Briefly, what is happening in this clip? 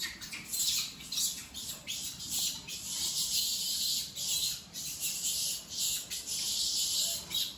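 Animal calls: a dense, continuous run of harsh squawks and chirps.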